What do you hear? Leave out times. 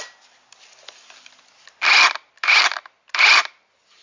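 Cordless reciprocating saw with a pruning blade: a few light handling clicks.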